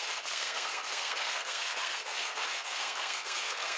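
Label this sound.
sanding block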